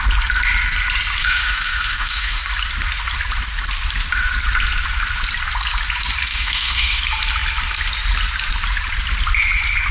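Water dripping into water: a continuous, irregular patter of many small drops, with short pitched plinks among them.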